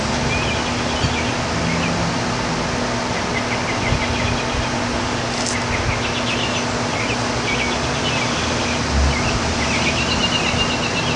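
Birds chirping in short repeated calls over a steady low hum and background noise, with a faint click about five and a half seconds in and a brief low thump a few seconds later.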